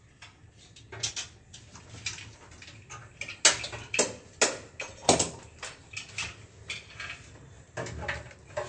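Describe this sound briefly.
Irregular clicks, taps and knocks of hand tools, wires and plastic parts being handled while wiring an electrical distribution panel.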